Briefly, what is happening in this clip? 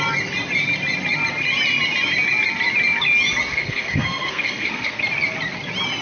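A dense, continuous chorus of many wetland birds calling at once, short overlapping chirps and piping calls.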